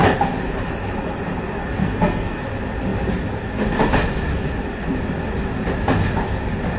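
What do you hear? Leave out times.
BDs450 passenger coach running along a branch-line track.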